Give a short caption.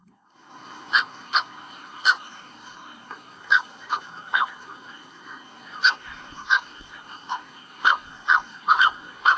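Black-necked swan calling.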